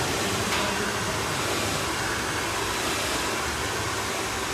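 Hair dryer running steadily with a loud, even rush of air.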